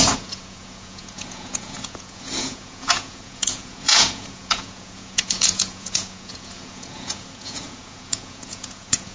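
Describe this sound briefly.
Plastic Lego and Mega Bloks bricks being handled and pressed together: irregular sharp clicks and snaps, with a few short rustling scrapes.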